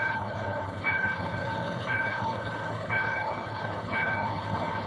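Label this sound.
level crossing bell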